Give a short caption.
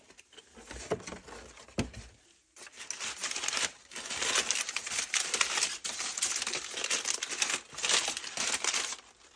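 Parcel packaging being handled and opened by hand: crinkling and tearing of wrapping in irregular bursts.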